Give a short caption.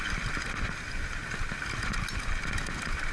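Mountain bike ridden over a bumpy dirt singletrack: continuous rattling and knocking of the bike over the rough ground, with tyre noise and a low wind rumble on the camera's microphone.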